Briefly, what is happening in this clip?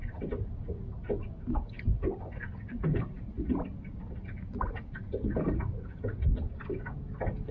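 Small waves lapping and slapping against the boat's hull: a steady run of irregular light knocks and splashes over a low rumble.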